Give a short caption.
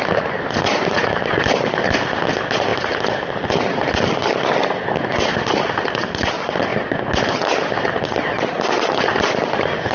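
Fireworks going off: a consumer firework battery firing small gold-star aerial shots, amid many irregular sharp bangs and dense crackling.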